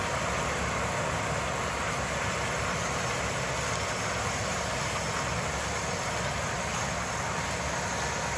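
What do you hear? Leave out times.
Combine harvester and a tractor pulling a grain cart running alongside each other.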